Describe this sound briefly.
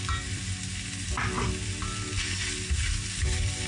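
Chicken, onion and freshly added grated carrot sizzling as they fry in a wok.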